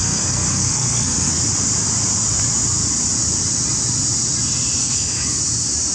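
Insects droning steadily as one unbroken high-pitched buzz, with a low rumble underneath.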